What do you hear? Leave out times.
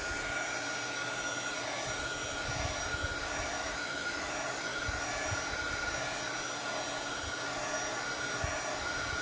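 A few light taps and paper-handling clicks.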